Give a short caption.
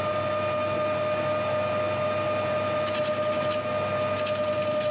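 Metal lathe with a hardened steel wheel stud held in its three-jaw chuck.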